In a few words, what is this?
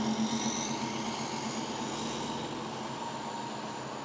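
fire engine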